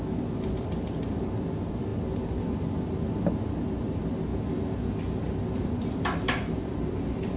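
Steady low mechanical hum with no change in level, broken by a faint click about halfway through and two sharp clicks in quick succession near the end.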